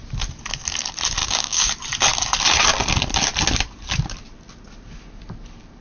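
Shiny foil wrapper of an Upper Deck Vibranium Marvel trading-card pack being torn open and crinkled by hand, a crackling rip that is loudest in its last second or so and stops about three and a half seconds in, followed by a few faint clicks of cards being handled.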